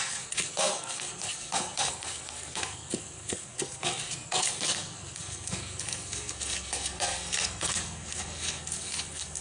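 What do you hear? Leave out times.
A metal spoon pressing and scraping raw carp flesh against a plastic bowl, mashing it.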